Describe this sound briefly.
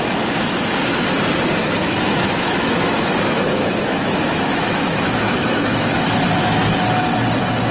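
Freight train of flat wagons rolling past with steady wheel noise and clatter.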